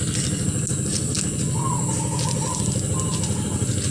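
A small clear plastic bag handled while being fitted over a plant, giving a few sharp crinkles and clicks, the loudest about a second in, over a steady low hum and high hiss.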